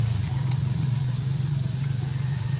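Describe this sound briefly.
Steady high-pitched insect chorus over a steady low hum that slowly fades.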